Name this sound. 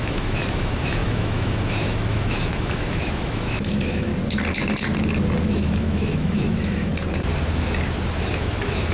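spray paint can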